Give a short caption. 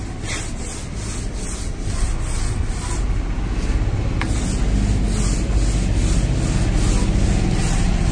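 Paint roller on a long pole rolling wet floor paint over the floor.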